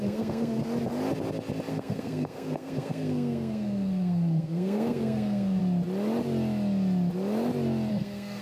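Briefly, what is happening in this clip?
Ford Focus ST's turbocharged five-cylinder engine revved through its exhaust while standing still. It gives a string of quick throttle blips that rise sharply and fall back slowly.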